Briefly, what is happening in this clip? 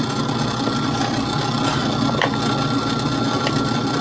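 Drill press motor running steadily.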